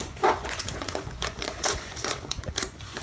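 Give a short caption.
Gift wrapping paper crinkling and crackling in a child's hands as a present is unwrapped, in irregular sharp rustles.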